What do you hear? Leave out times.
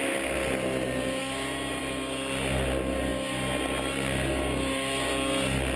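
Small engine of a radio-controlled model helicopter running at high speed together with its spinning rotor, a loud, steady pitched drone whose pitch wavers slightly as the helicopter manoeuvres overhead.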